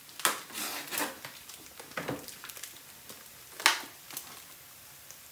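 Plastic mince tray and its film wrapper crinkling and crackling as they are handled and emptied, in a handful of short rustles; the loudest comes about three and a half seconds in.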